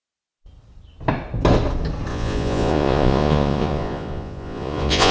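Sliding guard door on a Hardinge HNC lathe's enclosure being run along its track. A knock about a second in sets off a rolling, rumbling slide, which ends in a loud bang as the door hits its stop near the end.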